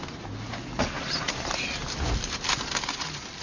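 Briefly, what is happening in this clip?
Rustling and crinkling of a bag and food wrapper being handled, a burger taken out and passed over.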